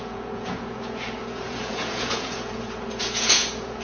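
A kitchen drawer sliding open about three and a half seconds in, after a few faint handling rustles, over a faint steady hum.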